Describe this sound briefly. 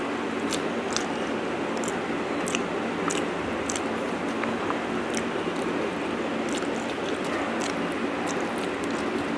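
Close-miked eating by hand: fingers squishing and mixing rice and fish on a steel plate and mouthfuls being chewed, heard as many small wet clicks over a steady background hiss.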